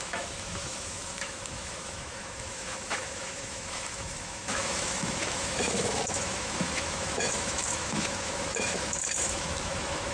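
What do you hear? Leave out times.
Broth boiling and sizzling in a wide cast-iron cauldron-lid pan (sotttukkeong) over a fire, with scattered sharp clicks of metal tongs and chopsticks against the pan.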